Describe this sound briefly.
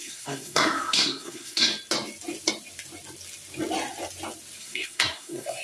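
Slotted spatula scraping and knocking against a wok in irregular strokes while dried anchovies, shallots and green chillies are stir-fried.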